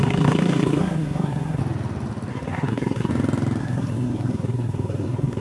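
Small motorcycle engine running steadily under way, with a fast even pulse. A few short high chirps come about two and a half seconds in.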